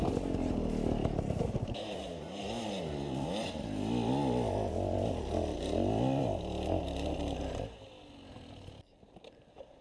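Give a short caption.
KTM dirt bike engine revving up and down hard on a steep hill climb.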